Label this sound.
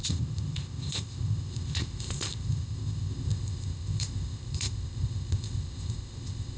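plastic bag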